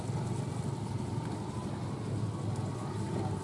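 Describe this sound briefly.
Street traffic: motorcycles and cars running past on the road, a steady engine-and-tyre rumble.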